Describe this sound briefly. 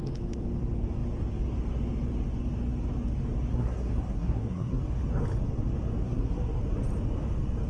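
Steady low rumble of a road vehicle driving along at speed, heard from inside the cabin through the window glass.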